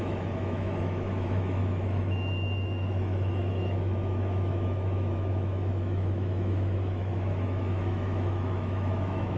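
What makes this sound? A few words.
aircraft engine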